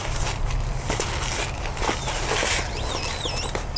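Soft scrapes, rustles and small clicks of granular fertilizer being scooped and poured onto potting soil in a container. A bird's warbling whistle is heard in the background a little past the middle.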